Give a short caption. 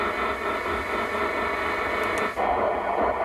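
Medium-wave AM reception through the stock Audi MMI Basic car radio as it is stepped up the band.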